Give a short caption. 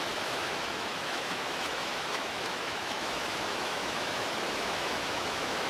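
River rapids rushing over rocks: a loud, steady hiss of whitewater.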